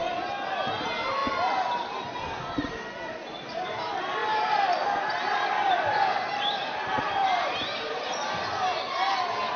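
A basketball being dribbled on a hardwood gym floor, with many short sneaker squeaks and background voices from players and the crowd echoing in the gym.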